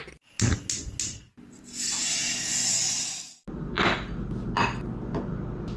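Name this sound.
clicks, countertop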